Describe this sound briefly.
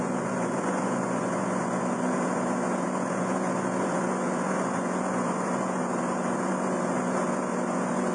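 Cessna 182 Amphibian's piston engine and propeller running steadily.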